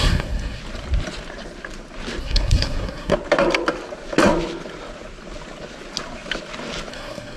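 Mountain bike riding over a rough dirt trail: leafy brush swishes against the camera for a moment at the start, then the tyres roll over dirt with the bike's frame and chain rattling over bumps, a few sharp knocks about halfway through.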